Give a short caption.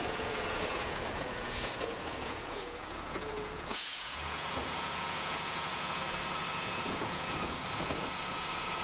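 Garbage trucks at work in a run of short clips: diesel engines running under a steady hydraulic whine as carts are lifted and emptied.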